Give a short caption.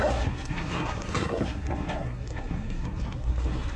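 Water hissing and rushing along a sailing yacht's bow as it moves through brash ice, with wind on the microphone and occasional sharp knocks.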